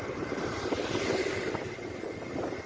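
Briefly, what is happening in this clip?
Engine and road noise of a moving vehicle, heard from on board, with no speech.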